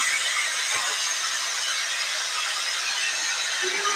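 Electric heat gun blowing steadily with an even, hissing rush of air, drying acrylic paint on a wooden cutout.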